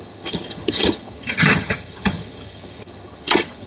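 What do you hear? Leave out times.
Wide-bladed kitchen knife cutting through a raw potato and striking a plastic cutting board: a dozen or so separate chops at an unhurried, uneven pace, some in quick pairs, as the potato is diced.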